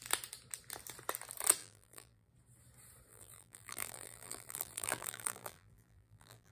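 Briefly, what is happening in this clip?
Thin plastic bag crinkling as it is worked off the top of a glass orchid flask, in two bouts of crackling.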